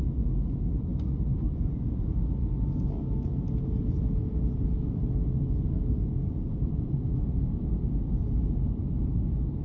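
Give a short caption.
Airliner cabin noise inside an Airbus A321 descending on approach: a steady low rumble of engines and airflow.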